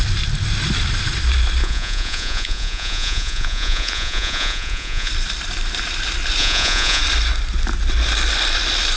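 Wind buffeting the camera microphone as a steady low rumble, over the uneven hiss of a snowboard sliding and carving through snow.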